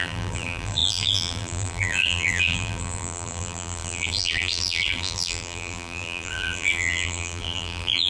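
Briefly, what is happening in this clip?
Small songbirds chirping and calling.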